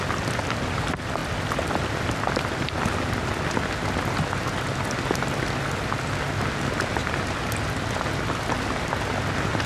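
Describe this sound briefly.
Rain falling in a forest, a steady patter with individual drops ticking sharply.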